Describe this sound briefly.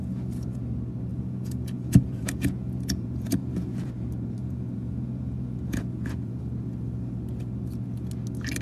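Thick, soft white slime being poked, stretched and folded by fingers in its plastic tub, giving scattered small clicks, crackles and squishes over a steady low hum.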